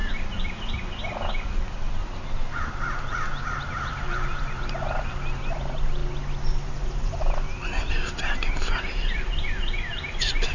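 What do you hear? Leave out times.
Eastern wild turkeys gobbling again and again, several rattling gobbles close together and overlapping, with series of lower repeated notes in between.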